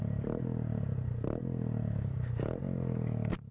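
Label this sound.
motorcycle engine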